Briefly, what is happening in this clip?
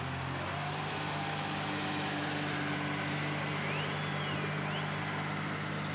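A heavy vehicle's engine runs loud and steady at close range.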